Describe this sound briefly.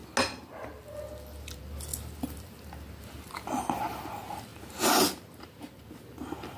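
A person eating close to the microphone: biting into and chewing a breaded chicken cutlet, with sniffles from a nose running from chili-hot food.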